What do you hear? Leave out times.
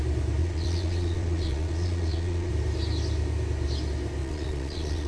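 Steady low mechanical rumble, like a running engine or machine.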